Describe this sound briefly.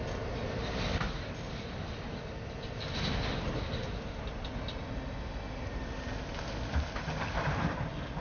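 Diesel engines of a crawler excavator and an articulated dump truck running steadily while the excavator loads earth into the truck. Several louder rushes of noise rise and fall over the steady rumble.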